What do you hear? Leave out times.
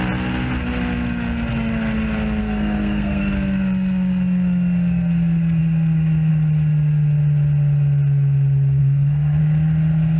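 Race car engine heard from onboard in an open cockpit, running hard at speed, its note rising and falling as the car drives the lap.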